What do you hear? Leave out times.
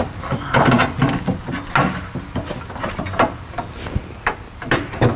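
Irregular metal clanks, knocks and rattles from fuel-tank straps being unhooked and the fuel tank being worked loose onto a jack.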